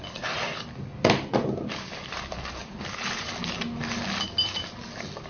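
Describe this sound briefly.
A plastic mailer bag rustling and crinkling as it is slit open with a box cutter and a bubble-wrapped parcel is pulled out.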